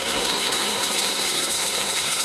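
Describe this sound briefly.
Robust wood lathe spinning a cherry burl and epoxy blank with a steady motor hum.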